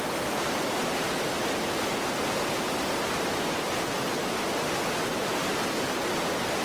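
Steady, even rush of the Iguazú Falls and the rapids below them.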